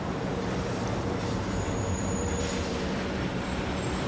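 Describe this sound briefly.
NYC Subway train running on the tracks: a steady rumble with a constant low hum, and faint high-pitched wheel squeal coming and going.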